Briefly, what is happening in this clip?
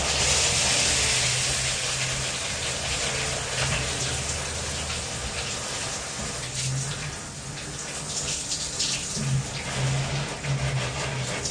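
Handheld shower head spraying water over houseplants in a bathtub: a steady hiss of spray on leaves and tub that rises and falls as the head is moved about.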